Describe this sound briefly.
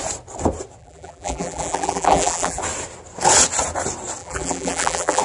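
Corrugated cardboard box being torn open by hand: irregular ripping and scraping.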